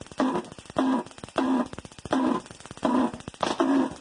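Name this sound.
pulse jet engine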